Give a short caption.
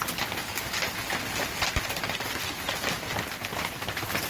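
Hailstorm: hailstones pelting down in a dense, unbroken patter of countless small hits, steady throughout.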